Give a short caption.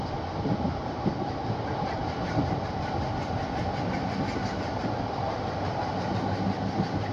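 Passenger train running along the line, a steady rumble of wheels on rails with some clickety-clack.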